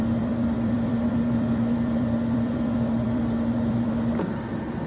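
Steady machine hum with one constant low tone, stopping abruptly with a click about four and a half seconds in.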